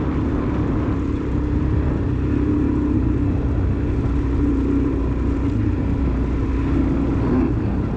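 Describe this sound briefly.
Suzuki DR-Z400SM's single-cylinder four-stroke engine running under way at fairly steady revs, its pitch wavering a little, over a steady rush of wind and road noise.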